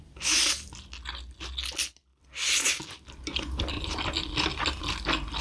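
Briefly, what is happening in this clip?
Close-miked eating of Buldak stir-fried spicy ramen noodles: wet slurping of noodles off a spoon and steady chewing, with many small irregular clicks throughout.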